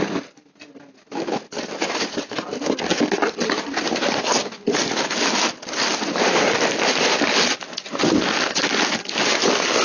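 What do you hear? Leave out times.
Newspaper wrapping and a cardboard firecracker box being handled and unwrapped: paper crinkling and tearing in irregular bursts.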